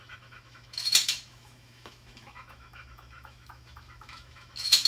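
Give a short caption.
A dog panting quietly and steadily.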